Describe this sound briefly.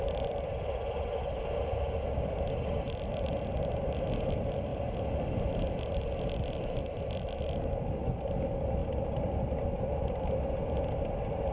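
Wind rushing over the microphone of a handlebar-mounted camera on a road bike moving at speed.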